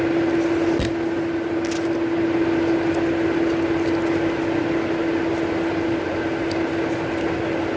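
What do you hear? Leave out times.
Steady hum of a running room appliance: one constant low-pitched tone over an even hiss.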